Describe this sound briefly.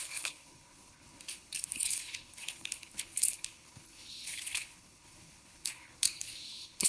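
Small plastic toy cars being picked up, set down and pushed into a line on a cloth sheet: quiet, scattered clicks and clacks of plastic with soft rustling of the cloth.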